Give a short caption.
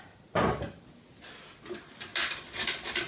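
White cabbage being shredded on a hand-held slicer over a plastic bowl: rapid, even rasping strokes.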